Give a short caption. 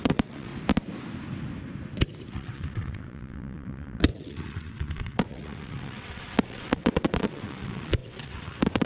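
Daytime fireworks display.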